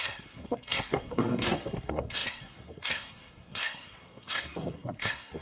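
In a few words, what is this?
procession float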